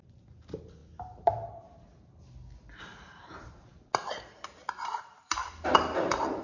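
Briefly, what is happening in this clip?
Cutlery clicking against a bowl and dishes while eating.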